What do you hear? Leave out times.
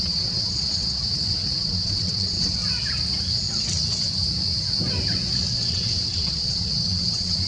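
Steady high-pitched insect drone outdoors, with a constant low rumble beneath and scattered short chirps and calls.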